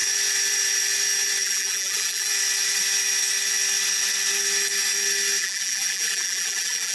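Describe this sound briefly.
Milling machine spindle running steadily, with a steady whine in several pitches, while its 2 mm end mill cuts a screwdriver slot into the head of a small screw.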